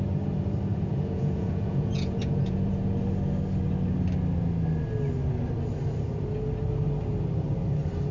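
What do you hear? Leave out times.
Engine of a loader carrying a junk minivan on its hydraulic forks, running steadily, its pitch dropping and rising again several times as the machine moves and works, with scattered clanks and rattles of metal.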